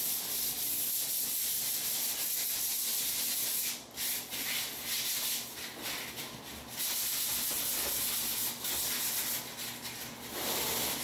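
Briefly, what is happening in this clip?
Sandpaper rubbed by hand over a patched wall in quick repeated strokes, a continuous scratchy hiss.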